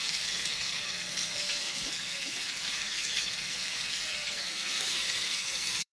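Onions, garlic and red bell pepper sizzling as they sauté in oil in a frying pan, stirred with a spatula: a steady frying hiss that cuts off suddenly near the end.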